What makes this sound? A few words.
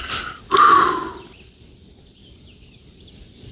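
rifle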